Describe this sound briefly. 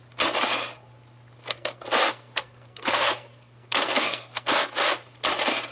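Nerf Mega Centurion's long priming handle being pulled back and pushed forward again and again: a run of plastic sliding strokes.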